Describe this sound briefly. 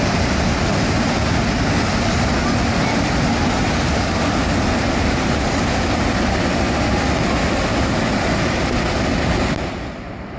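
Steady low rumble of the coal-burning steamship SS Badger passing close by, mixed with the wash of water and wind on the microphone.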